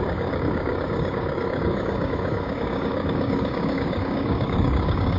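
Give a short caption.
A large truck engine runs steadily.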